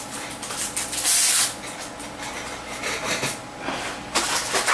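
Plastic wrap crinkling and rustling as it is handled, in uneven bursts, the loudest about a second in.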